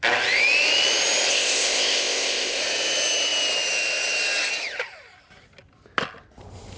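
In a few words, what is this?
circular saw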